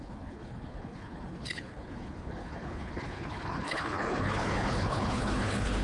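Steady road traffic, one vehicle coming closer and getting louder over the last couple of seconds. Two short camera shutter clicks, about 1.5 seconds in and again about 3.5 seconds in.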